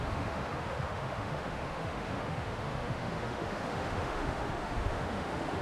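Steady wash of ocean surf on a sandy beach, an even rushing noise without a break.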